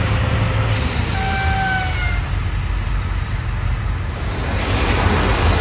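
Low, steady engine rumble, with a short falling whistled note about one and a half seconds in.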